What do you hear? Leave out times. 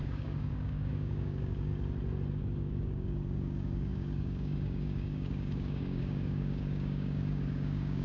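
Motorcycle engine running steadily under way.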